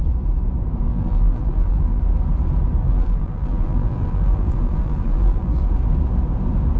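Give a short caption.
A car driving along a road: a steady low rumble of engine and tyre noise.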